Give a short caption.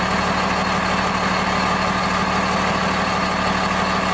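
Steady, unchanging idling truck-engine sound, a simulated engine note for a Huina RC dump truck. It holds the same pitch and level throughout.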